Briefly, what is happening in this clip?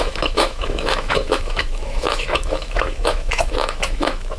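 Close-up chewing and biting on braised ribs on the bone, with a quick run of small wet crunches and clicks.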